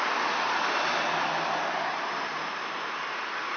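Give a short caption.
Cars passing one after another on a rain-wet street, their tyres hissing on the wet road.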